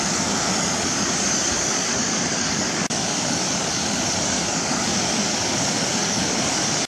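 Steady rushing of falling water from a waterfall, an even hiss that cuts out briefly twice.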